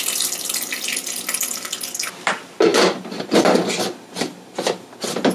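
Water poured into a plastic NutriBullet blender cup onto grated coconut, a steady splashing stream for about two and a half seconds. Then a run of sharp plastic clicks and knocks as the blade base is fitted onto the cup and screwed on.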